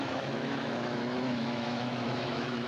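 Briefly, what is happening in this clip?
Several Chevrolet Chevette race cars' four-cylinder engines running hard together. Their pitches rise and fall as the cars accelerate and lift off around the track.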